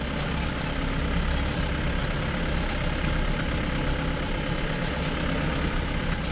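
Motorcycle engine running steadily while riding, a continuous low rumble with road noise.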